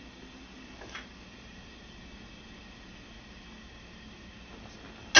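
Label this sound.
gas stove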